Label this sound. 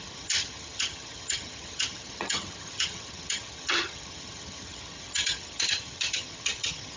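relay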